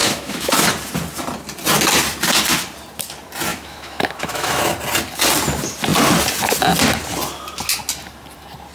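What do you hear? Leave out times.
Large corrugated cardboard carton being cut open with a box cutter and its flaps torn and pulled back.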